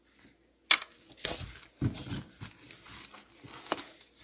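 A stack of plastic-sleeved baseball cards being handled and squared up in the hands: a sharp click about a second in, then several short crinkling, scraping rustles of plastic and card.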